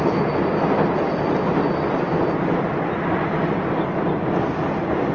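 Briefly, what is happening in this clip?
Freight container train running over a steel girder railway bridge.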